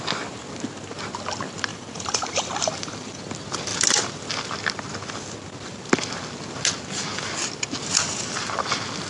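Handling noise while a bass is reeled in and swung out of the water on a spinning rod: light rustling with a few sharp clicks and taps, the loudest a short cluster about four seconds in and a single snap near the end.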